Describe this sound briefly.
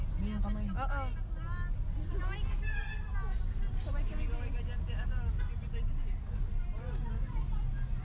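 Steady low rumble of a moving car, engine and road noise heard from inside the cabin, with short high-pitched voice sounds coming and going over it.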